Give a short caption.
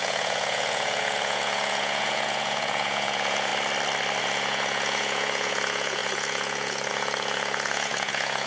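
Small aircraft engine with a stub propeller running under load, pushing a wheeled snowplane frame along. The engine and propeller drone fades as the machine moves away.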